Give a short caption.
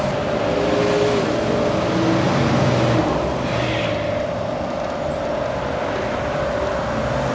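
Road traffic passing on a busy street, cars and trucks rumbling, over a steady high hum.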